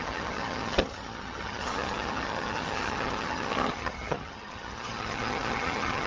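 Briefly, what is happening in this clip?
Ford 6.7 Powerstroke diesel V8 idling steadily.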